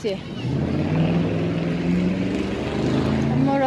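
A motor running with a steady low hum for about three seconds, with brief talk at the start and near the end.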